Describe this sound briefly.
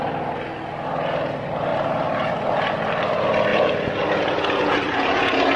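Piston-engined propeller aircraft flying display passes overhead, the engine drone rising and falling in pitch and loudness as the aircraft manoeuvres.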